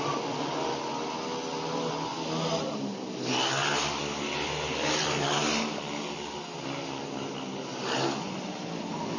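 Speedway motorcycles' 500 cc single-cylinder methanol engines racing around the track, rising and falling as the bikes go round. There are loud surges about three and a half, five and a half and eight seconds in.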